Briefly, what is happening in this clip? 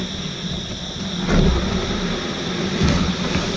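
A loud low rumbling on the microphone.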